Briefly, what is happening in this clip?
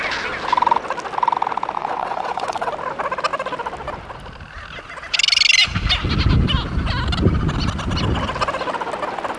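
Chinstrap penguins calling.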